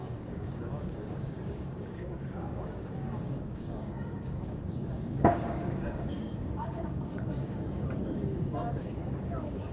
Place Victor Hugo, Saint-Denis, France - Outside Cafe Le Khédive
This recording is one of a series of recording, mapping the changing soundscape around St Denis (Recorded with the on-board microphones of a Tascam DR-40).